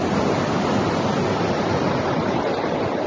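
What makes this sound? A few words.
creek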